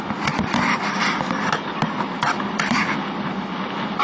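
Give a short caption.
Steady low hum of a ferry's enclosed vehicle deck, with scattered sharp clacks and metallic knocks.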